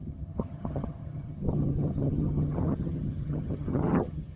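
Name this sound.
wind noise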